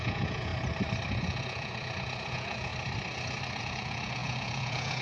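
Farm tractor's diesel engine running steadily at a low, even pace.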